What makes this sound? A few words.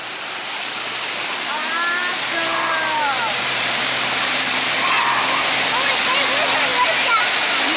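fountain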